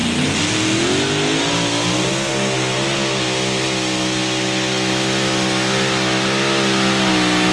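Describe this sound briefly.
Supercharged engine of a super modified two-wheel-drive pulling truck at full throttle under load.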